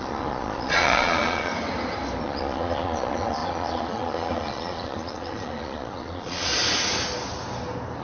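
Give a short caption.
A person taking deep breaths in and out during an overhead stretching breathing exercise, four audible breaths spread across the stretch, over steady background noise with faint bird chirps.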